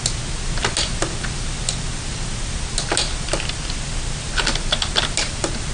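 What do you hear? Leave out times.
Scattered, irregular clicks of a computer keyboard, with a low steady hum underneath.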